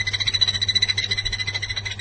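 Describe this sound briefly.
Takur tenggeret barbet (yellow-eared barbet) calling.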